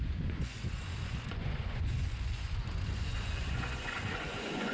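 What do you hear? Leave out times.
Mountain bike riding down a dirt trail, heard from a camera on the bike or rider: wind rushing over the microphone with the rumble of tyres on dirt and rattling from the bike.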